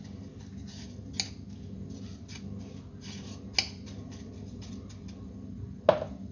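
Hand pressing and turning raw chicken kabab patties in a coarse dry spice coating on a ceramic plate: gritty rustling and scraping of the crushed spices, with three sharp clicks against the plate, the loudest about halfway through.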